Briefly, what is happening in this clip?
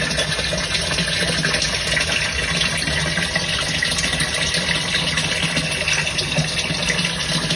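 Pond fountain jet splashing back onto the surface of a koi pond: a steady, unbroken patter and splash of falling water.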